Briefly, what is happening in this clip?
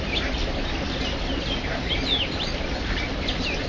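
Forest ambience of small birds chirping.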